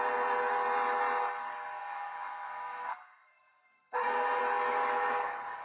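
Railroad crossing wayside horns sounding two long horn blasts of about three seconds each, a second apart. Each blast drops in level partway through.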